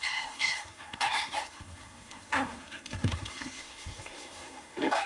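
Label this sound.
puppy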